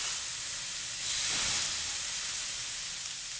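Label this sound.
sizzling meat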